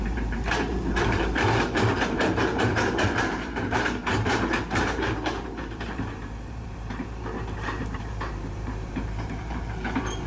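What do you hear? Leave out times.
Hitachi EX120 hydraulic excavator's diesel engine running steadily as its bucket works loose soil.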